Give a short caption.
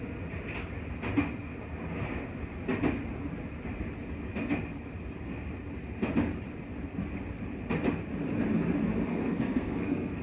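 JR West 221 series electric train running at speed, heard from inside the car: a steady rumble of wheels on rail with repeated clicks and knocks from rail joints.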